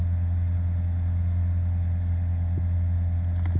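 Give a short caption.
An engine-driven machine running steadily at one speed, a low, even hum with overtones.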